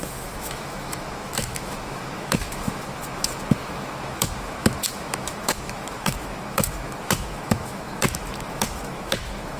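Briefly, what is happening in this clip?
Wood being chopped with a blade.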